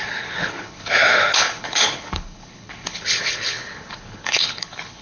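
Rustling and handling noises as a person settles in at a card table: short bursts of crinkly rustle with three sharp clicks, the loudest about one and a half seconds in.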